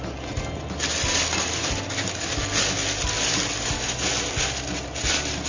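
Plastic piping bag rustling and crinkling as it is handled: a rough, crackly hiss with a few louder crackles, starting about half a second in.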